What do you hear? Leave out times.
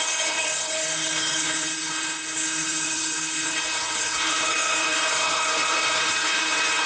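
Makita compact router spindle on a CNC machine running at speed while a surfacing bit planes the face of a softwood board: a steady whine over the noise of the cutting.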